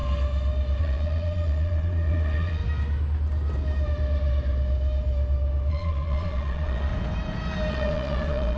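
EMD SD40-2XR diesel-electric locomotive's 16-cylinder two-stroke engine running hard while switching cars: a fast, pulsing low throb with a steady high whine over it. The low throb eases a little about six and a half seconds in.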